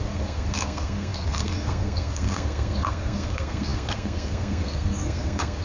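Hands peeling an orange: soft crackles and tears of the rind and pith, with a sharper click about three seconds in. Faint high chirps recur throughout over a low steady hum.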